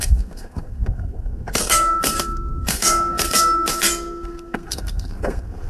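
.22 rimfire pistol fired in a quick string of sharp cracks starting about one and a half seconds in, with steel targets ringing in a clear tone after the hits and dying away a little after four and a half seconds in.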